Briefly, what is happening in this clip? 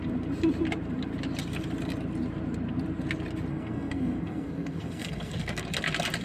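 Steady low hum of a car idling, heard from inside the cabin, wavering slightly in pitch.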